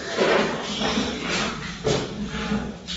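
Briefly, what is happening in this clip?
Plastic water bottle being unscrewed: a few faint crackles and clicks from the cap and the thin plastic bottle being gripped and twisted.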